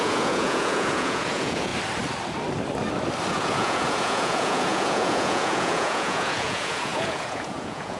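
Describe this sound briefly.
Sea surf breaking and foaming up the shore at the water's edge.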